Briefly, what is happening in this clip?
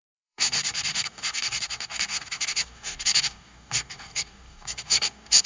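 Felt-tip marker writing on paper: a run of short scratchy strokes.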